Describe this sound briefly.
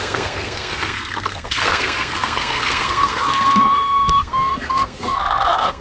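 Domestic hens in a flock calling and clucking.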